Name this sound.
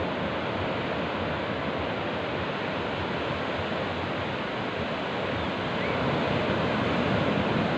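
ocean surf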